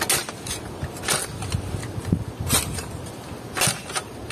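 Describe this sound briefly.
Hand tool chopping into dry ground, digging a planting hole.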